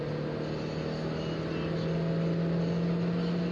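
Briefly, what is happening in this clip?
1994 Toyota Corolla 4WD's 1.5-litre four-cylinder engine pulling under load, heard from inside the cabin. Its note climbs slowly and grows louder as the car accelerates.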